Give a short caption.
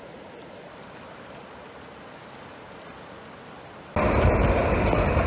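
Soft, steady ambient noise of the open sea and breeze.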